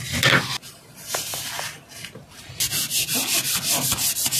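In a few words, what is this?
polishing cloth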